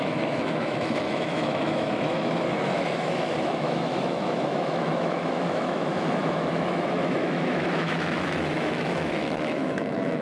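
A pack of dirt-bike racing motorcycles running together at high revs, a loud steady blend of many engines without a break.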